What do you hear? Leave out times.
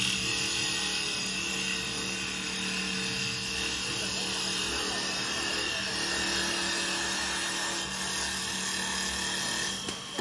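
STYLECNC STL1530-A wood CNC lathe running, its spinning flap sanding wheel working a turned wooden spindle, with steady machine noise and the hiss of wood being worked.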